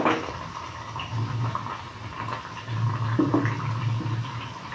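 Potato and corn flour patties shallow-frying in hot oil: a steady sizzle with scattered small pops and crackles, over a low hum.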